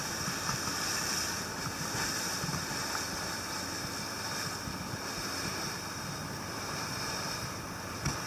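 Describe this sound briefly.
Boat under way: steady rush of wind and water past the hull, with a faint motor hum underneath.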